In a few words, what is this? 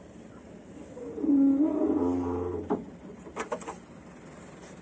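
aerial lift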